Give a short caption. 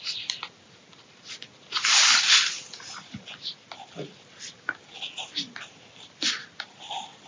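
White Uni-ball Signo gel pen scratching and dabbing on sketchbook paper in short, faint strokes.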